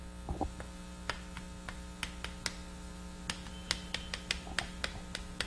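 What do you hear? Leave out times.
Chalk tapping and scratching on a blackboard as characters are written: many short, sharp ticks throughout.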